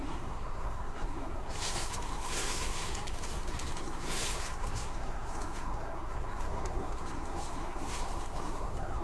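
Tissue paper rustling and crinkling in a few short bursts as the sheet is handled and lifted, over a steady low hum.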